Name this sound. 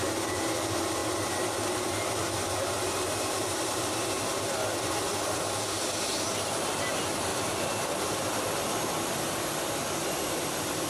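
jet engine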